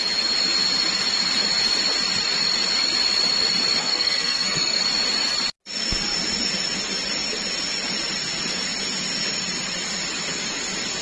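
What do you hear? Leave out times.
Tropical forest ambience.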